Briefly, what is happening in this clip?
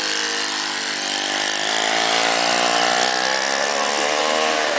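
Small engine running steadily, its pitch wavering slightly up and down, with a steady hiss over it.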